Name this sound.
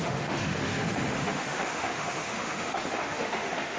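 steam train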